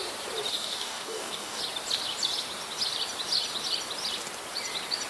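Small songbirds chirping and singing in quick, high notes over a steady outdoor hiss.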